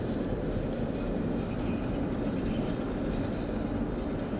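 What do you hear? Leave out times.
Steady road and engine drone inside a moving Honda car's cabin, even throughout as it cruises along a city street.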